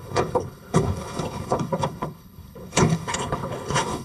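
Scattered clicks and knocks of hands handling parts inside a car door's sheet-metal cavity, with one sharp knock about three seconds in.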